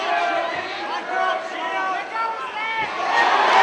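Fight crowd around the ring, with single voices shouting out over a low hubbub that swells about three seconds in.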